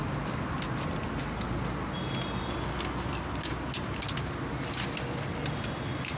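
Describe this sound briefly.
Thin bamboo sticks of a stool frame clicking and rattling against one another as they are pressed into place and bound with plastic cord.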